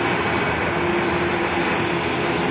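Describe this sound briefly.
Airbus A330-300 jet airliner's twin turbofan engines running steadily at low power as it taxis.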